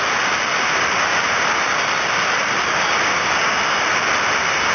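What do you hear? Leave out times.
Coal pouring out of a railcar as a rotary car dumper turns it over.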